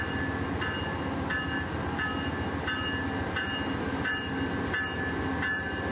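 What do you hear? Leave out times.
Amtrak P42DC diesel-electric locomotive's V16 diesel engine running steadily with a high whine as it creeps forward through the switches, growing slightly louder as it nears.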